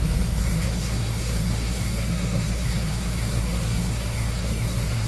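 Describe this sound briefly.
Steady low electrical or mechanical hum with a faint hiss over it, unchanging throughout.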